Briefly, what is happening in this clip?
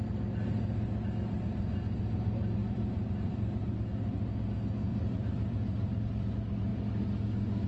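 Freight train passing at close range.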